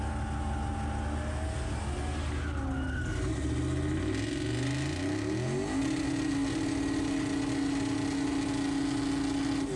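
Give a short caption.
LS V8-swapped Ford Ranger pickup doing a burnout, its rear tyres spinning to heat them before a drag launch.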